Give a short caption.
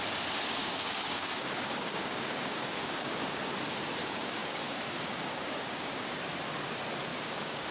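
Rushing water of a mountain-brook waterfall cascading over rock slabs.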